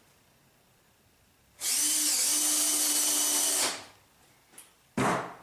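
Electric drill-driver running for about two seconds, its pitch dipping briefly soon after it starts, then stopping; about a second later comes one sharp knock.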